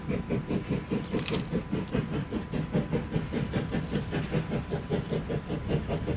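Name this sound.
steam locomotive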